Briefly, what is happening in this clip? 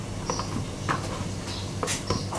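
Holy basil leaves being snapped off their stems by hand and dropped into a pot of water: a scattering of sharp little clicks and rustles at uneven intervals. A low steady hum runs underneath, with short high chirps now and then.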